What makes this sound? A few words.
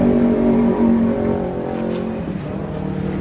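vehicle engine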